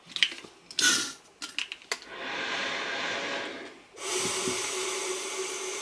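A metered-dose steroid inhaler is puffed into an AeroChamber spacer with a short hiss about a second in. Two long breaths follow, drawn through the spacer's mouthpiece, and a steady tone runs through the second breath.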